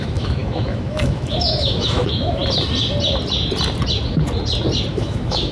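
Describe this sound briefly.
A bird chirping.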